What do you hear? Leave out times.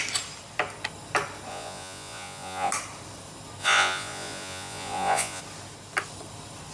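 Pizza-cutter wheel rolling through rolled-out dough and knocking against the countertop: scattered sharp clicks and taps, a few with a short soft rolling sound just before them.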